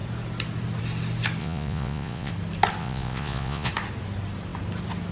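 Light plastic clicks and taps as a folded DJI Mini 3 Pro drone is turned over and handled, a few sharp clicks spread out over the seconds, with a steady low hum underneath.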